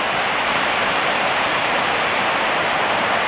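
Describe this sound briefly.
Steady rush of a flowing canyon creek, an even hiss with no rise or fall.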